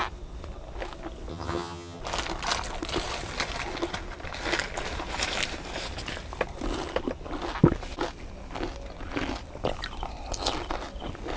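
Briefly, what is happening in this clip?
Crisp pani puri shells crunching as they are bitten and chewed, one after another in quick succession, with many small irregular cracks and mouth sounds.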